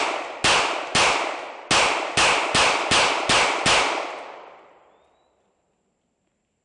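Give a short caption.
9 mm Sig Sauer semi-automatic pistol firing ten shots. There is a single shot.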